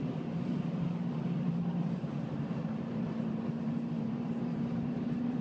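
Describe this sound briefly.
Honda S2000's four-cylinder engine under hard acceleration on a race track.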